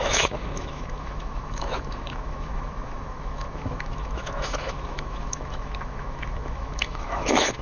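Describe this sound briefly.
Close-miked eating of saucy food: wet bites and chewing, with small clicks throughout.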